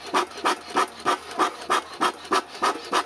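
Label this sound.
bellows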